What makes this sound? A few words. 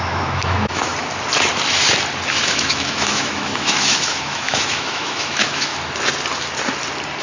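footsteps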